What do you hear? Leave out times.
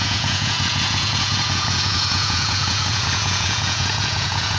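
2012 Ducati Monster 1100 Evo's air-cooled L-twin engine idling steadily.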